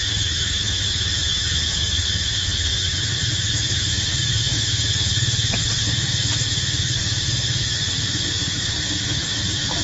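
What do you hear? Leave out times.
Steady chorus of insects: a continuous high-pitched drone that does not change, over a low rumble.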